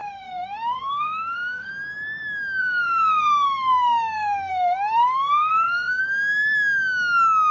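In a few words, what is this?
siren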